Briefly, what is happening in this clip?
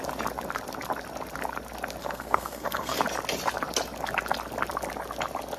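Pot of thick fish stew at a rolling boil, the broth bubbling with a dense run of small pops, over a low steady hum.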